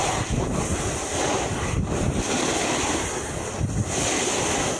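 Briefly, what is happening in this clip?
Wind rushing over the microphone of a camera carried downhill on the snow, mixed with the hiss and scrape of a board or ski edges sliding over the snow, surging and easing unevenly as the rider turns.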